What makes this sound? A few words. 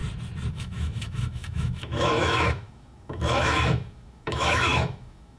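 hand file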